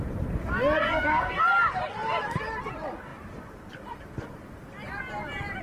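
Players' voices calling out across a football pitch, two stretches of shouting about half a second in and again near the end, over a low outdoor rumble.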